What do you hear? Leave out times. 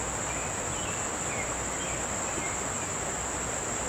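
Steady, high-pitched drone of a summer insect chorus, unbroken throughout.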